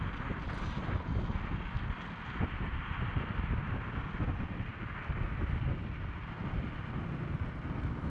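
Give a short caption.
Steady rush of wind over the microphone of a rider at speed on an electric scooter, with no clear engine note.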